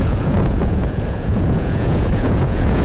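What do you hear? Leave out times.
Strong wind buffeting the microphone.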